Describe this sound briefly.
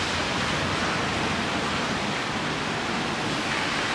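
Heavy rain falling steadily, an even hiss.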